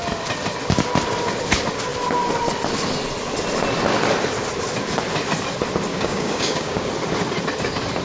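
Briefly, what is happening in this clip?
A single thud.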